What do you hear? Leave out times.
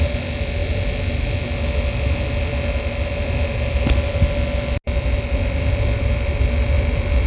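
Small motorized display turntable running.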